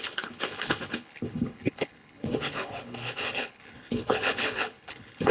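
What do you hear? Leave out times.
Kitchen knife knocking on a wooden cutting board as garlic cloves are cut, in irregular strokes with small handling clatter between.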